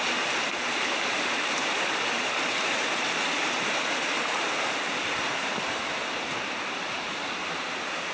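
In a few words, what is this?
stream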